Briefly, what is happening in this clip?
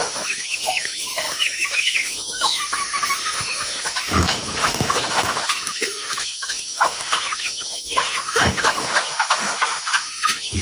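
Chickens clucking faintly, amid scattered small clicks and taps.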